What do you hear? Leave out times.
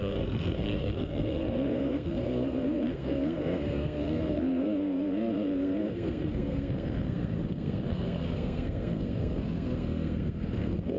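2012 Kawasaki KX250F four-stroke single-cylinder motocross bike engine revving hard, its pitch rising and falling over and over as the rider works the throttle through the ruts and corners, heard on board.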